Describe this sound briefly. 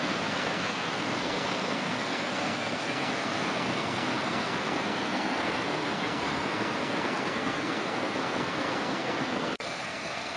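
Upper Bode waterfall, a river cascading over granite boulders: a steady, loud rush of water.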